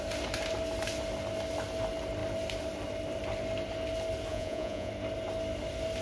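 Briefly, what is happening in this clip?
A pot of fish soup boiling on a stove, with scattered clicks and knocks of a metal ladle and pot.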